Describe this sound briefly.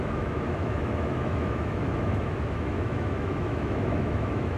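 Road noise of a car driving through a highway tunnel: a steady deep roar of tyres and traffic, with a faint steady whine running through it.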